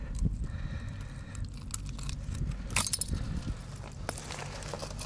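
Metal clinking and rattling of a fish lip grip and pliers, with rustling, as a pike that has swallowed the lure is unhooked. There is a louder rattle about three seconds in.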